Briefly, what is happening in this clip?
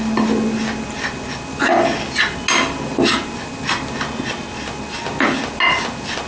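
A metal spoon stirring a dry flour and spice mix in a glass dish: soft scraping with irregular, scattered clinks of spoon against glass.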